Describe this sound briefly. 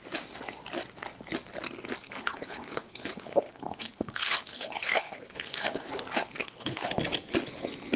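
A person biting into and chewing crunchy fast food, with a steady run of crisp crunches and wet chewing noises.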